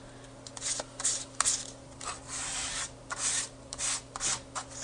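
Paint being scraped across an index card with a plastic card: repeated short, hissy scraping strokes, roughly one a second.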